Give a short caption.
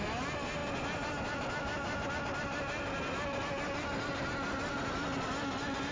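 Customised Honda motorcycle engine revved hard through its silencer-fitted exhaust.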